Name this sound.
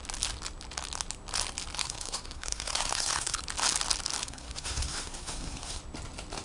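plastic bag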